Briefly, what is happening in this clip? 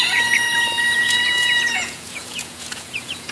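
A flock of young Silkie chickens peeping and chirping in rapid high notes throughout.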